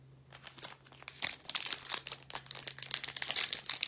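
Foil trading-card pack wrapper being torn open and crinkled by hand: a dense run of crackling that starts about a second in and grows loudest near the end.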